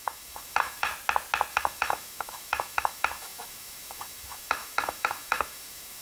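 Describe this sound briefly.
Kitchen knife chopping pork on a cutting board.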